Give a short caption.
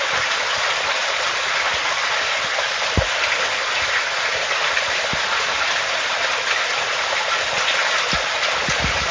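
Water running into a garden koi pond.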